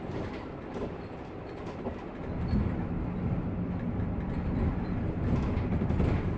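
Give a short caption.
Mercedes-Benz Citaro K C2 city bus under way, heard from inside the cabin: engine and drivetrain running with road rumble.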